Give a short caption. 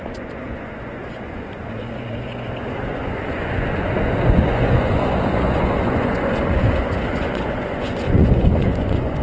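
Wind buffeting the microphone of a cyclist riding along a city street, rumbling in several strong gusts over a steady hiss of road and traffic noise.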